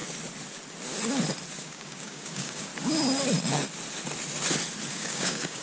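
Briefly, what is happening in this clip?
Sleeping-bag fabric rustling as a man settles down to sleep, with two short wordless sounds from his voice.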